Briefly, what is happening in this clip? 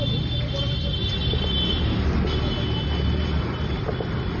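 Steady low rumble of road traffic, with vehicle engines running.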